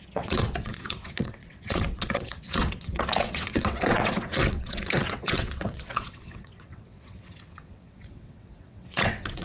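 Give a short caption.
Slime being squeezed and pressed by hand: a dense, irregular run of wet clicks and small pops.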